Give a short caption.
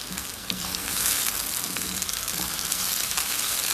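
Sliced onions sizzling and crackling in hot oil in a wok, being fried toward golden brown and stirred with a wooden spatula.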